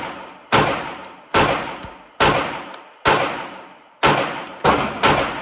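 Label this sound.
pistol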